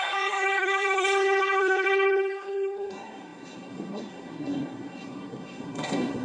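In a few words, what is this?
train horn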